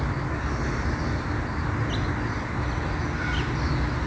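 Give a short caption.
Steady low outdoor rumble of background noise, with a few faint high bird chirps.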